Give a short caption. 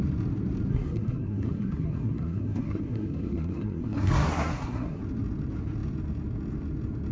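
Steady low rumble of a moving vehicle heard from inside, slowly growing louder.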